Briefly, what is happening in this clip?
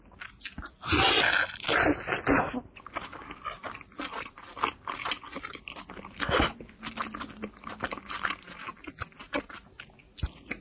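Close-miked chewing and biting of a big steamed pork momo dumpling, a steady run of small wet crackles.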